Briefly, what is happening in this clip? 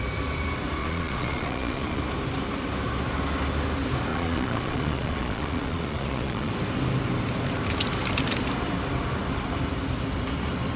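Red electric S-Bahn multiple-unit trains running past on the tracks: a steady rumble of wheels on rail with a constant electric hum.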